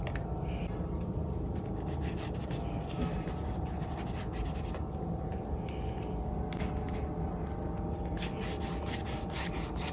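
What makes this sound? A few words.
eraser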